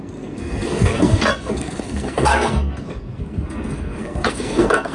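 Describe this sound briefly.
Wind gusting and buffeting the microphone on and around a moored boat.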